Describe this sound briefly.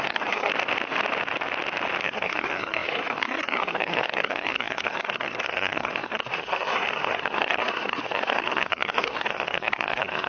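Steady rushing noise of a vehicle driving along a dirt racetrack beside harness-racing horses pulling sulkies, with tyres and engine blending into one even hiss.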